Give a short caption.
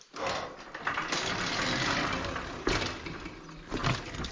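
Electric dirt bike setting off and riding over dry forest ground. A few quiet scuffs come first.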